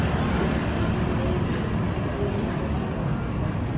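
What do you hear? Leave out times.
City street traffic on a wet road.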